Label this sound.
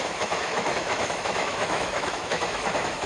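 train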